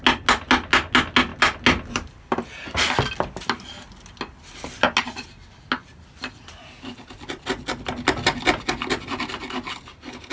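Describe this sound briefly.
A bench chisel paring waste out of a dado channel in oak.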